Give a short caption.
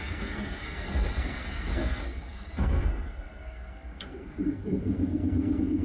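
Inside a 719 series 5000-subseries electric train car: the sliding doors open and later close.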